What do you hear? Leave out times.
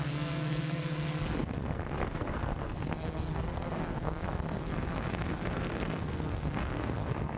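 Quadcopter's electric motors and propellers buzzing close to the on-board camera, the pitch stepping up and down several times, with wind rushing across the microphone at times.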